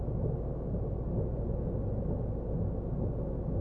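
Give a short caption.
Torrential rain heard from inside a car as a steady, muffled rumble.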